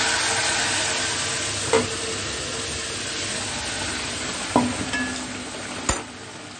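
Hot mustard-oil tempering in a wok hissing and sizzling loudly as boiled jute leaves and their cooking water are poured in, the sizzle slowly dying down. Three short metal clinks of utensils against the wok.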